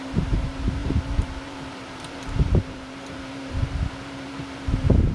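Voxelab Aquila Pro 3D printer's cooling fans humming steadily while the heated bed warms up, with a few short low rumbles mixed in; the hum cuts off about four and a half seconds in.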